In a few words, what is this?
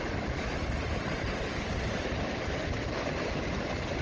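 ocean waves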